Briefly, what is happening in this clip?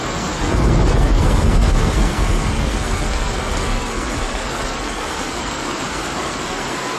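Steady rain with rolls of thunder.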